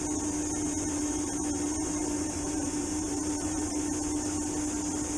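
Steady electrical hum from a TIG welder with a high hiss over it, and no arc struck: the earth clamp has not been connected.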